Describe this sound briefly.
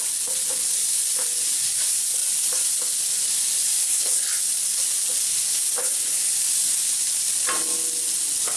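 Chopped spinach and shredded chicken sizzling in a nonstick pan while a wooden spatula stirs them, with scattered light scrapes and knocks against the pan.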